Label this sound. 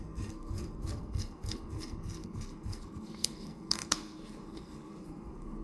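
fork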